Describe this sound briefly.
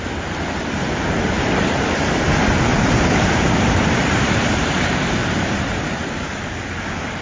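Ocean surf washing in over rocks and onto the sand, a continuous rushing that swells and ebbs with each wave.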